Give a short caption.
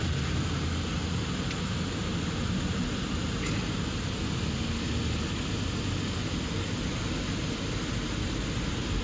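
Car cabin noise: a steady hiss of engine and road noise.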